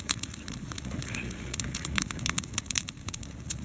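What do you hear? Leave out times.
Small twig campfire crackling, with many sharp pops scattered over a low steady rush of flame, as a wax-coated cotton torch burns in it.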